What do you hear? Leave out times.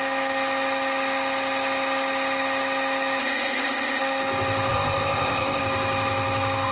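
Milling machine spindle whining as a 12 mm solid carbide end mill cuts into a mild steel block.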